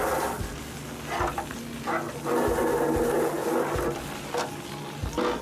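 Water from a garden hose splashing over clear plastic refrigerator drawers as they are rinsed, with occasional knocks of the plastic being handled.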